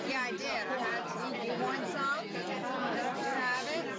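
Many voices talking at once in a busy restaurant dining room: indistinct, overlapping chatter.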